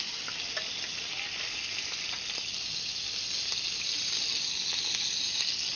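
Hot rendered bacon fat sizzling steadily in a stone-coated frying pan as the bacon is lifted out.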